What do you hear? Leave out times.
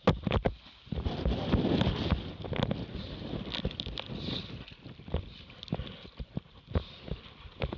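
Wind buffeting the microphone and water rushing and splashing against a Laser Radial sailing dinghy's hull as it sails hard through choppy water.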